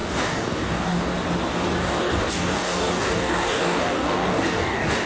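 Amtrak Pacific Surfliner bilevel passenger cars rolling past close by: a steady rumble of the cars on the track, with occasional clicks from the wheels at uneven intervals.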